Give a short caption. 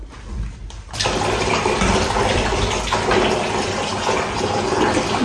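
Bathtub tap running, a stream of water pouring into the tub with a steady rush.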